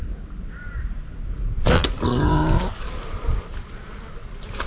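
A compound bow is shot about one and a half seconds in: one sharp snap of the string and the arrow's release. It is followed at once by a brief wavering cry, under a second long. Faint bird chirps come before the shot.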